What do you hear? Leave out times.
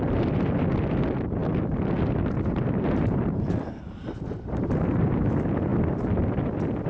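Wind blowing across the camera microphone, loud and steady.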